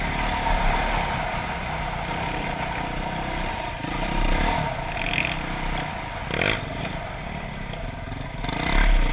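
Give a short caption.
Dirt bike engine heard from the rider's helmet camera, revving up and down with the throttle while riding off-road. Clattering knocks come over the bumps.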